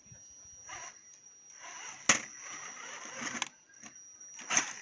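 Electric RC scale crawler working its way over rocks: a thin, steady, high-pitched motor whine, broken by a few scrapes and knocks. The loudest are a sharp knock about two seconds in and two more near the end.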